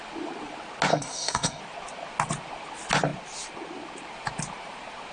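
A handful of faint, sharp, irregularly spaced computer clicks, as a slide presentation is advanced to the next slide.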